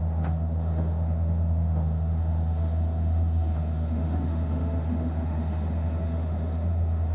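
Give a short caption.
Hitachi ZX48U mini excavator's diesel engine running steadily at work, with scattered knocks and clanks as the machine moves and digs.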